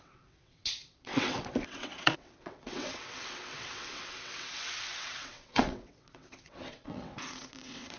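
Cardboard box and foam packing handled during an unboxing: a few sharp clatters and rustles, with a longer even rustling stretch in the middle. Clear plastic film is peeled off the inner box near the end.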